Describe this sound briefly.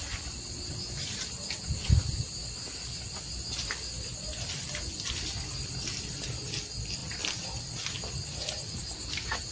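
Crickets and other night insects chirping steadily, with scattered light footsteps and knocks.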